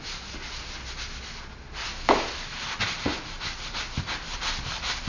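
Doodlebug scrubbing pad on a pole rubbed back and forth over wet, pre-sprayed ceramic tile and grout, a faint repeated scrubbing in short strokes as the edges are agitated. There is one brief louder squeak about two and a half seconds in.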